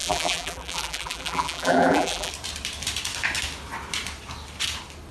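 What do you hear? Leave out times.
Small spitz dog growling and whining in short bursts as it plays with a ball.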